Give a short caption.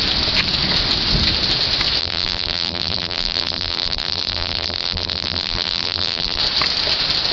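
Heavy rain pouring down steadily, an even hiss with a single drop ticking now and then.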